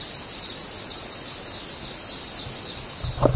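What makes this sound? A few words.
ambience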